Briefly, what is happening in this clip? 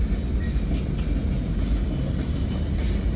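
Freight train cars, covered hoppers and boxcars, rolling past close by: a loud, steady rumble of steel wheels on the rails with scattered clicks.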